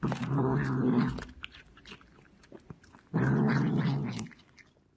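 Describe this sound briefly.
A black cat biting and chewing a piece of cucumber, with scattered crunchy clicks.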